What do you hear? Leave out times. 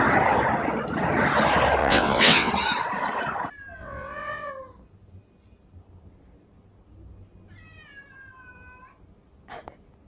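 A cat meowing.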